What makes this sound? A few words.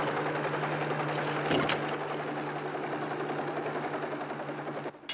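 helicopter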